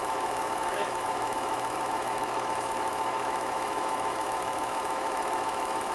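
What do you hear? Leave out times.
Film projector running: a steady mechanical whir and clatter with a constant hum, unchanged throughout.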